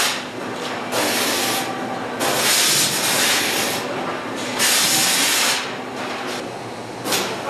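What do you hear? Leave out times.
High-pressure water-jet portion cutter slicing cod fillets on a slatted conveyor, its jets hissing in repeated, irregular sharp bursts. A steady machinery hum runs under the first part.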